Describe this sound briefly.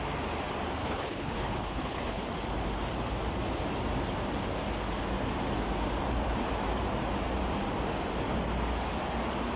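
Steady rush of water pouring into a concrete sump pit as it is filled for a wet test of its submersible pumps.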